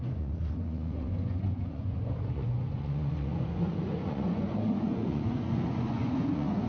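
Toyota Land Cruiser's 4.5-litre engine pulling under load, its pitch rising steadily for several seconds and dropping back a little near the end, over a broad rushing noise.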